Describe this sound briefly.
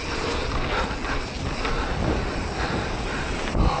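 Mountain bikes ridden fast over a dirt track: tyre rumble under heavy wind noise on the rider-mounted camera's microphone, with several short shouts from the riders scattered through it.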